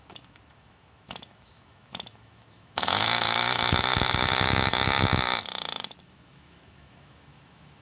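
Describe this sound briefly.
1948 ED Mk II Competition 2 cc model diesel engine being hand-started: three short knocks as it is flicked over.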